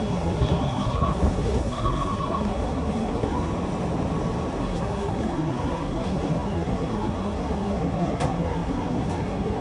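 A Keikyu 600 series electric train standing still at a platform, its on-board equipment giving a steady low hum. A high beep repeats about once a second for the first few seconds, then stops.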